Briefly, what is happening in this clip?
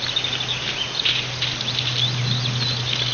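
Small birds singing: a short pulsed trill repeats several times, with scattered chirps between. Underneath runs a steady low hum and a faint constant high tone.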